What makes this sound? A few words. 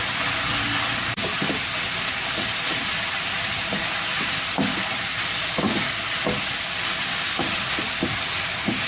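stir-frying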